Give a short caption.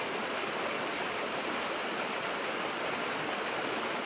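Mountain stream running over rocks, a steady rush of water.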